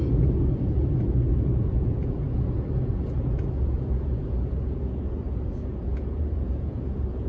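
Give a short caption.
Steady low rumble of a car being driven, heard from inside the cabin: tyre and engine noise at road speed.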